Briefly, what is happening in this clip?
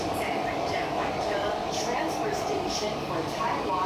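Taichung MRT Green Line metro train running along the track, a steady rumble of wheels on rail heard from inside the car.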